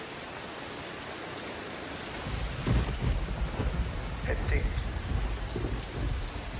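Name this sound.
thunderstorm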